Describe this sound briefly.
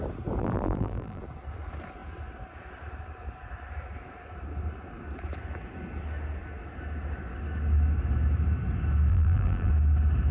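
Distant BNSF freight train approaching on the main line.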